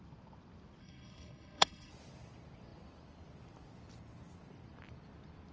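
A golf club striking the ball once, a single sharp click about one and a half seconds in, on a 70-yard pitch shot.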